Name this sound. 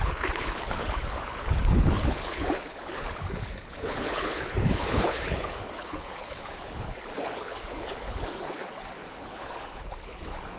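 lapping water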